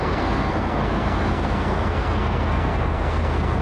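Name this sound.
jet engine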